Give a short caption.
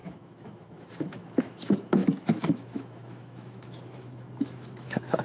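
Husky puppy's paws and claws tapping on a concrete porch as it paces at the edge of a step: scattered soft taps.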